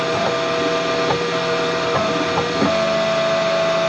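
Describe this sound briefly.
Homemade 3D printer running a slow PLA print: the stepper motors give a steady hum of several tones.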